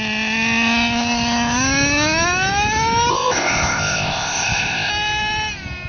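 Traxxas Revo 3.3 nitro RC monster truck's small two-stroke glow engine on a full-throttle speed run: a high, buzzing engine note that climbs steeply in pitch about one and a half seconds in. The pitch breaks briefly near the middle, then holds high, and drops and fades about five and a half seconds in.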